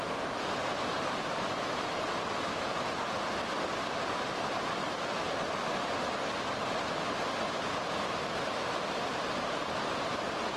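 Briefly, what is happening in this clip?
Flash-flooded Taughannock Creek: muddy floodwater rushing and churning over rocky rapids, a loud, steady rush of water with no break.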